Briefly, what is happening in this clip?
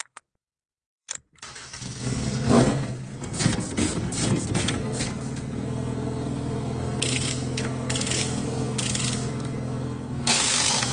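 Switch-panel clicks.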